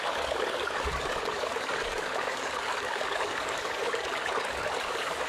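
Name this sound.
stream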